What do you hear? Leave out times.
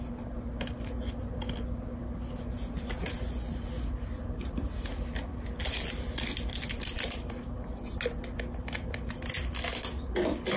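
Foil trading-card booster-pack wrappers and cards being handled.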